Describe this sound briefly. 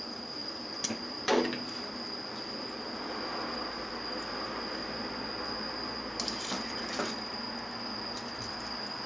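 Water running briefly from a kitchen tap in two short spells, with a few sharp clinks over a steady high-pitched whine.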